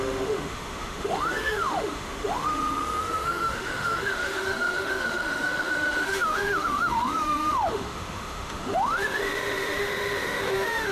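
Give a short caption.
Stepper motors of a homemade CNC table whining through a series of moves.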